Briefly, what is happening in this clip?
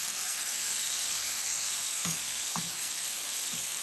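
Thin beef steaks frying in hot oil in a pan.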